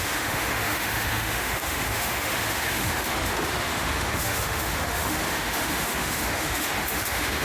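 Self-service car wash foam brush scrubbing over a car's wet, soapy bodywork with water running from the brush: a steady wash of noise over a low rumble, with a few faint clicks.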